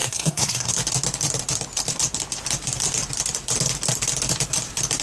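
Fast typing on a computer keyboard: a quick, uneven run of keystroke clicks, several a second, that stops at the very end.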